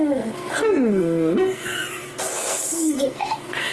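A toddler's voice: two long hums, each falling in pitch, in the first second and a half, then softer giggly sounds.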